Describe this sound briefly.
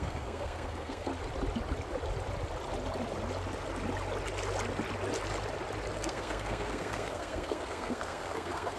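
Shallow rocky stream running over stones: a steady rush of moving water.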